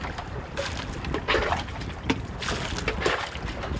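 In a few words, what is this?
water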